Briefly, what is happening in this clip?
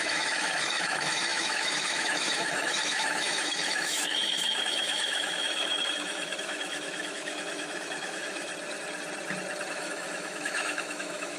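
A power drill boring a hole in a metal plate: a steady, loud grinding whir with a high squeal from the cut.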